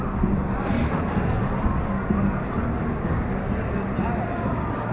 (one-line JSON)
{"title": "kasinsky: a day in my life", "date": "2010-05-27 00:55:00", "description": "...nightlife in the citys historic square...", "latitude": "42.85", "longitude": "13.58", "altitude": "158", "timezone": "Europe/Rome"}